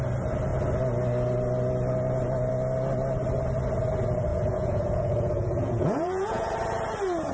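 Sport motorcycle engine running steadily at low revs. About five and a half seconds in it revs up sharply, then the revs fall away.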